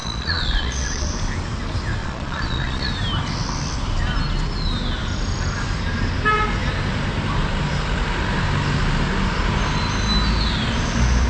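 Street traffic: vehicle engines running, with a short car horn toot about halfway through and a heavier engine's low rumble growing stronger in the second half.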